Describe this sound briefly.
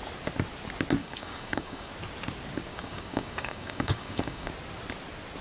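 Freshly lit kindling crackling in a small metal wood stove's open firebox: irregular snaps and pops, a few of them sharp and loud.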